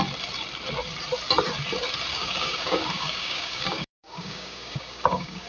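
Sliced bell peppers and onions sizzling in oil in a pot while a wooden spatula stirs tomato paste through them. The spatula knocks against the pot several times.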